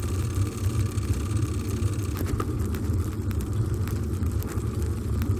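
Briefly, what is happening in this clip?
Wind buffeting the microphone of a camera riding on a moving bicycle.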